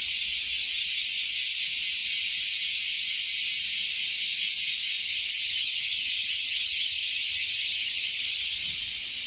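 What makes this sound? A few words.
cicadas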